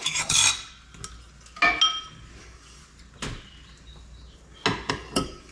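Utensils clinking and scraping against dishes, as filling is spooned from a bowl onto a plate: scattered sharp knocks that ring briefly, with a quick run of three about four and a half seconds in.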